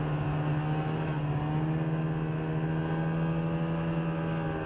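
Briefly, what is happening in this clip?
Snowmobile engine running steadily at cruising speed, an even drone with a strong low tone.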